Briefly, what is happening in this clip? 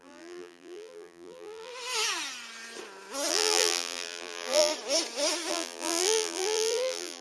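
Traxxas T-Maxx RC truck's modified 3.3 two-stroke nitro engine, fitted with a drilled-out resonator pipe, running with a high-pitched buzz. It drops back to idle between short throttle blips that rise and fall in pitch.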